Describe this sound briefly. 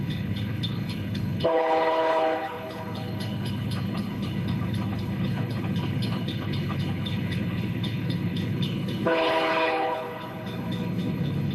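Diesel freight locomotives hauling a double-stack container train approach, their engines running with a steady low rumble that grows louder.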